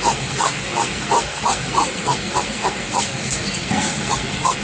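Pen drawing on paper: a faint run of short scratching strokes, about three a second, with a brief lull a little after the middle.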